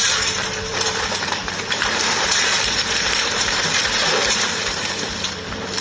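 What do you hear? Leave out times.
A wood-frame house collapsing under an excavator bucket.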